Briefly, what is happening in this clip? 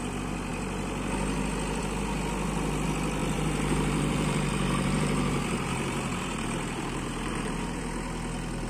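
JCB 3DX backhoe loader's four-cylinder diesel engine running under load as the front bucket pushes and scoops soil, the engine note rising and falling.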